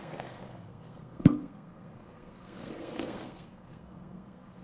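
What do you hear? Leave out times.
Soft rustling and shuffling of goats moving in straw against cloth.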